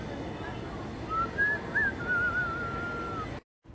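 A person whistling a short, wavering tune over steady background noise, cut off suddenly near the end.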